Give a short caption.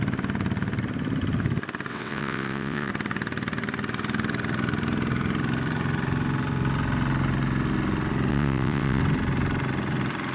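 Single-cylinder diesel engine of a two-wheel walking tractor running under load as it pulls a trailer loaded with rice sacks through mud. The engine note changes abruptly a few times.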